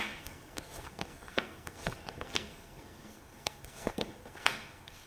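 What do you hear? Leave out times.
Tarot cards being drawn from the deck and laid down on a cloth-covered table: faint, irregular clicks and soft slides of card on card.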